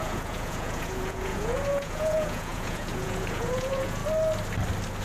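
Heavy rain falling on a wet asphalt street, a steady hiss, with one sharp knock near the end.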